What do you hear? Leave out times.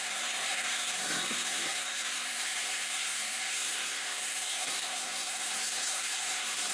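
Gleaner S78 combine running under load while harvesting wheat.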